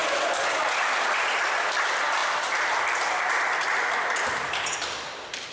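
Spectators applauding and cheering a goal, a dense wash of noise that fades away near the end.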